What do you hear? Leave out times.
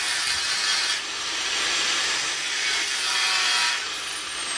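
Electric angle grinder with a cutting disc cutting through a sheet-metal plate.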